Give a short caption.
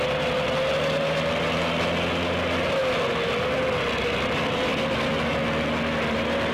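A heavy six-wheel tanker truck's engine running hard at steady revs as it fords a fast river, over the noise of rushing water.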